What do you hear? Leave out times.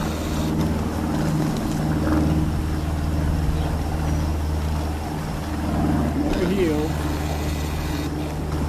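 An engine idling steadily with a low, even hum, and faint indistinct voices over it.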